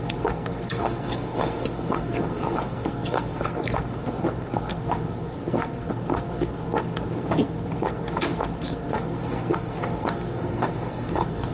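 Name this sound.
chewing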